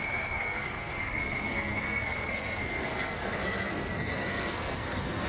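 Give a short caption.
Boeing VC-25A (747-200) on final approach with gear down, its four General Electric CF6 turbofans running as a steady jet roar.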